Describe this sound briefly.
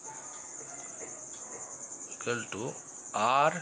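A steady, high-pitched insect trill runs throughout.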